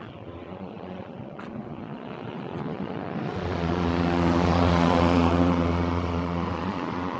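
A car passing along the road alongside, building up to its loudest about four and a half seconds in and then fading away.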